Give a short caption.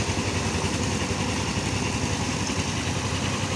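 Engine of a motorized wooden river boat running, slowly fading as the boat moves away.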